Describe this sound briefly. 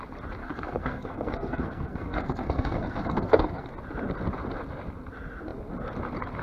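Mountain bike rolling over a rough trail: a steady rumble full of small rattles and knocks from the bike.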